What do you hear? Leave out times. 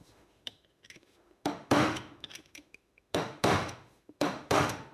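Sharp metallic clinks and taps from a steel pick working the ball cage out of an original 1960s Federal ball bearing from a Ford Toploader gearbox.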